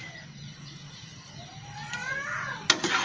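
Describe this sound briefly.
Metal ladle scraping and clinking against a large aluminium pan while stirring a thick cream sauce.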